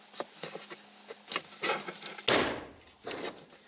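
Hand handling and pulling the Ford Explorer's plastic bonnet release lever in the driver's footwell: a series of light clicks and knocks, then a louder clunk about halfway through.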